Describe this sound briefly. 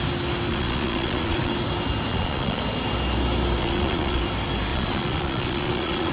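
Industrial dust extractor running steadily, a rush of air with a high whine as it draws concrete dust through hoses into the dumper's cyclone separator.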